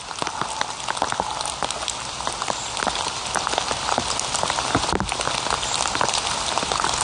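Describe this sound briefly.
Rain falling in a forest.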